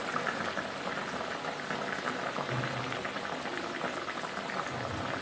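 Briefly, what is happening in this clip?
Hot oil in a kadhai sizzling and bubbling steadily as breadcrumb-coated bread kachoris deep-fry.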